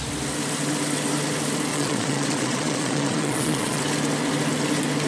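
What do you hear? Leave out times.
Chopped chicken pieces deep-frying in a wok of hot oil, a steady dense sizzle of bubbling oil over a steady low hum. This is the final crisping fry of the chicken.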